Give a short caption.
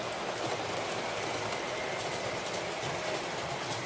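A train rolling along the track, its wheels ticking over the rail joints.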